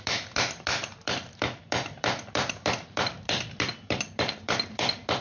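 Small hammer striking a pile of soft black slate pieces over and over, about three strikes a second, crushing the slate as it splits into layers.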